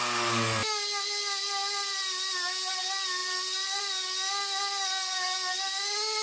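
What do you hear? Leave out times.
Dual-action (DA) orbital sander with 220-grit paper running on a car door panel, feathering out the paint around a gouge.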